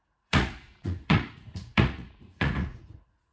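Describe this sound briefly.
Rubber fitness ball bounced repeatedly on a hard floor: a quick run of thumps.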